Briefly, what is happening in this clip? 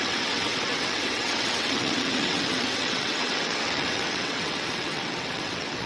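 Loud, steady rushing noise of factory machinery, with no clear rhythm or pitch.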